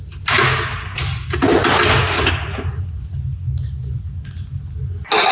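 Household handling noise: a run of short knocks and clatters as objects are picked up and set down, over a low steady hum that stops abruptly near the end, followed by two sharp knocks.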